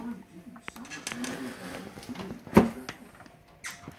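A faint voice murmuring, then a single sharp knock about three seconds in.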